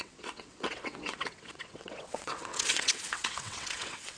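Close-miked eating: faint small mouth clicks, then a bite into a toasted pizza sandwich about three seconds in, followed by chewing.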